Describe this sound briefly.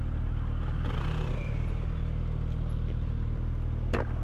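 Suzuki Hayabusa's inline-four engine idling steadily.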